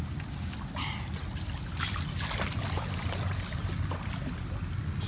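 Muddy puddle water sloshing and trickling as a child wades through it among water plants, with a few splashes.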